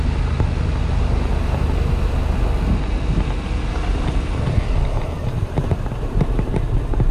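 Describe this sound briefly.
Yamaha MT-07's 689 cc parallel-twin engine running at low speed as the bike slows along a rough lane.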